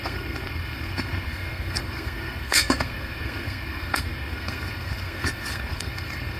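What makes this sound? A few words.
trading cards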